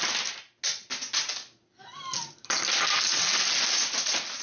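A tall stacked tower of dominoes collapses onto a wooden table: a long, dense clatter of tiles tumbling, striking and sliding lasts about two seconds, ending just before the close. Shorter bursts of clacking tiles come in the first second and a half.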